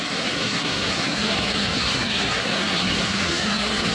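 Steady, even hiss of background room noise, with no distinct events.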